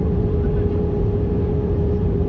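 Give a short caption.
Jet airliner cabin noise in flight, heard from inside the cabin: a steady low rumble of the turbofan engines and airflow, with a constant mid-pitched hum tone over it.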